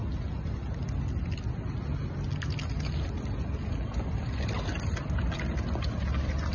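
A low steady outdoor rumble, with faint rustling and light scratchy clicks from about four seconds in, as squirrels scramble over bark and through leafy branches.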